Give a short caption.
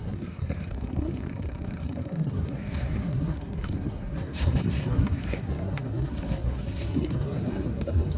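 Busy city street ambience: a steady rumble of road traffic with people's voices in the background and a few short, sharp knocks.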